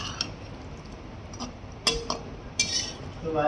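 A spatula scraping and knocking against a metal kadhai while a dry potato-and-pea curry is stirred, giving several separate clinks and scrapes.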